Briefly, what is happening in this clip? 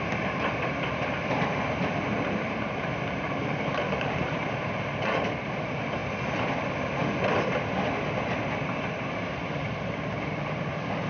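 Diesel excavator with a log grapple running steadily while loading pulpwood, with scattered knocks and clatters of logs being dropped and bumped onto the pile, about seven loud knocks spread through.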